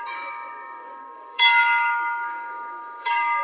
Olomouc, Czech Republic - (-131) Olomuc Astronomical Clock
Olomuc Astronomical Clock at noon recorded with Zoom H2n
sound posted by Katarzyna Trzeciak